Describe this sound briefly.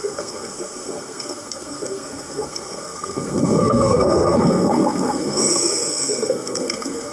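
Scuba diver breathing through a regulator underwater.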